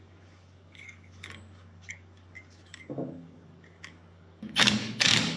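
Small metal clicks and clinks as the steering-wheel parts are handled. Then, near the end, a Milwaukee Fuel cordless power tool runs in two loud bursts, driving down the steering-wheel retaining nut.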